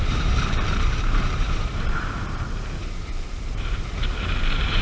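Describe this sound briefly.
Wind rushing over the microphone of a camera carried in paragliding flight.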